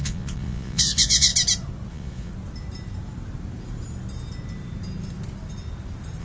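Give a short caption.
Cungkok leafbird singing in bessetan style.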